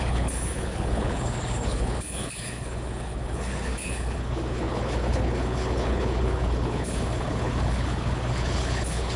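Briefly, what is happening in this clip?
A loaded freight train's tank cars and gondolas rolling slowly past.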